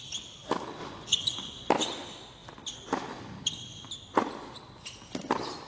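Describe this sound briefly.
Tennis rally on a hard court.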